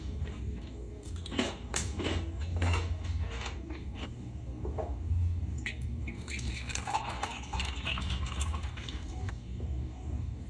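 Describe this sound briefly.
A person chewing a crisp Japanese snack close to the microphone.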